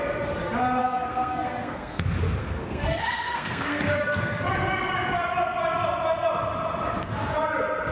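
A basketball bouncing on a hardwood gym floor during play, among voices of players and spectators echoing in a large gym.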